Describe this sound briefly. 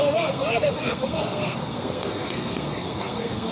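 Distant shouts and chatter of softball players across the field, heard over a steady high-pitched whine.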